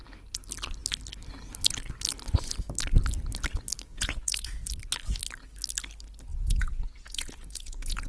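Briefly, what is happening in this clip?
ASMR mouth sounds: a dense, irregular run of wet tongue and lip clicks and smacks.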